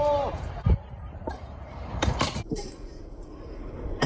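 Stunt scooter rolling on concrete, with sharp knocks of the deck and wheels hitting the concrete about a second in, loudest about two and a half seconds in, and again near the end. A brief shout at the very start.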